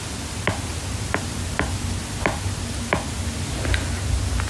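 Stylus tip tapping on a tablet's glass screen while short lines are drawn: a series of faint, sharp clicks at irregular intervals, roughly one every half second to a second.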